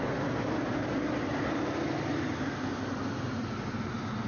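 Large farm tractor's diesel engine running steadily with an even drone.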